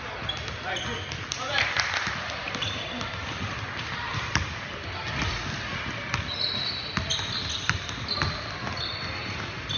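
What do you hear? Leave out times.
Basketball bouncing on a hardwood gym floor during play, with repeated sharp knocks and short high squeaks of sneakers, all echoing in a large hall.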